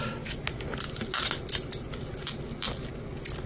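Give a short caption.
Strong black adhesive tape being unrolled and pressed around a LiPo battery pack, with scattered clicks and crackles of handling.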